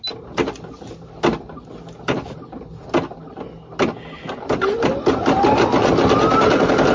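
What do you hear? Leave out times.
A few scattered clicks.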